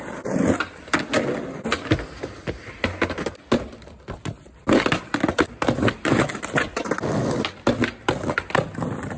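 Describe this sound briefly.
Skateboard on Spitfire wheels and Independent trucks rolling over rough pavement and concrete, with many sharp clacks of tail pops, landings and the board hitting ledges and the ground.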